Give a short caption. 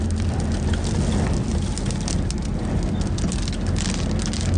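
Wind-blown dust-storm grit and drops hitting the windscreen and body of a Toyota in many sharp ticks, heard from inside the cabin over a steady low rumble of wind and the moving vehicle.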